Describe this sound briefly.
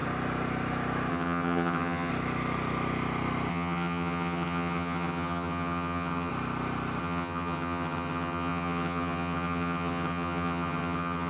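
Portable generator's engine running loud and steady at a constant speed.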